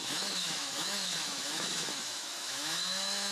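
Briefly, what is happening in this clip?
Yamaha FZ6 S2 Fazer's 600 cc inline-four engine revved in neutral: a string of quick throttle blips.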